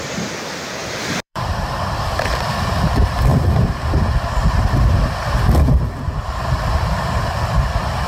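Hurricane-force wind buffeting the microphone: a steady rushing noise with heavy low gusts. It drops out for a moment about one and a half seconds in, then comes back louder and gustier.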